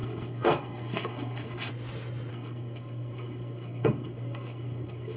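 Paper being slid and handled on a guillotine paper cutter, with a sharp clack about half a second in and a softer one about three and a half seconds later, over a steady low hum.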